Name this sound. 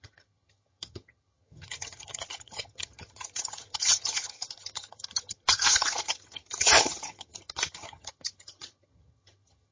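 card pack wrapper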